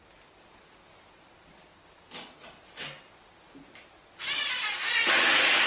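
A cordless drill/driver driving a set screw into a wooden cabinet panel. The drill's whir starts about four seconds in and runs for about a second and a half, louder toward the end. It follows a few light knocks from handling the parts.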